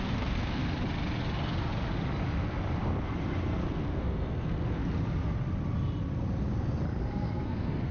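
Steady rush of wind and traffic noise while riding a motorcycle through city traffic, heaviest in the low rumble.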